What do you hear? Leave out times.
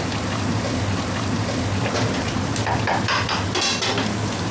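Food deep-frying in a karahi of hot oil, a steady sizzle and bubbling.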